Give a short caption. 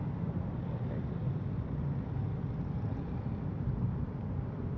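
Crowd noise from a large outdoor gathering: a steady low murmur and rumble.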